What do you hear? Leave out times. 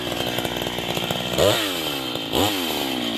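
Husqvarna 440 two-stroke chainsaw idling with several quick throttle blips.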